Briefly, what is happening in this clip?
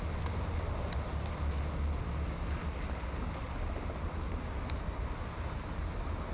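Loud steady street noise on a rainy day: a low rumble with an even hiss over it and a few faint clicks.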